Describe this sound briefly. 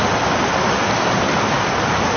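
Steady rushing of river water, an even noise that does not change.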